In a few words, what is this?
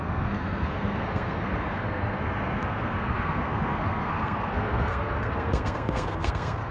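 ambient noise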